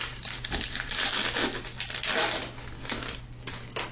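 Shiny plastic wrapper of a trading-card pack being torn open and crinkled by hand, a dense run of crackles that thins out near the end as the cards come free.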